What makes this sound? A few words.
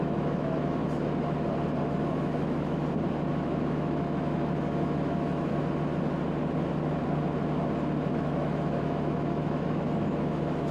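bus engine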